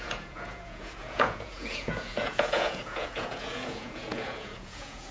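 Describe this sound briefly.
Wooden boards knocking and clacking against each other as they are pulled one by one from an upright store rack, a run of irregular sharp knocks over a low steady hum.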